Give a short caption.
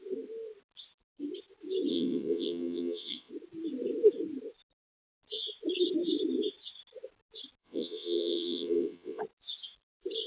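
Pigeons cooing in repeated low bursts.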